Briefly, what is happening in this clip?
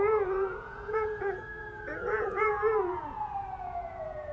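Alaskan Malamute howling in long, wavering notes in answer to an emergency siren, which wails slowly up and down in pitch beneath the howls. The howling pauses and starts again several times.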